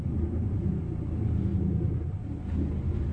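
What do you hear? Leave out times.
Inboard engine of a wooden Lyman boat running at low speed in gear as the boat is backed slowly out of its slip: a steady low rumble whose pitch shifts a few times with the throttle.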